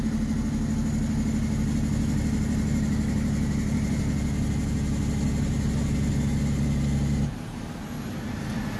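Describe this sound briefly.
Heavy truck's diesel engine heard from inside the cab, pulling steadily on the road.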